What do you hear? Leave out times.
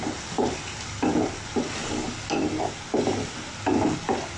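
A wooden spatula stirring and scraping thick chilli-garlic sauce around a metal pan, over a steady sizzle from the sauce frying on the flame.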